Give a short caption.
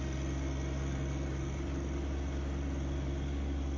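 John Deere 1025R subcompact tractor's three-cylinder diesel engine running steadily.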